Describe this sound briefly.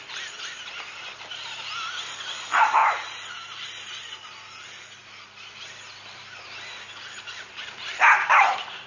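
A small dog barking in short, sharp barks, about nine in all: one, a pair, one, one, a quick run of three.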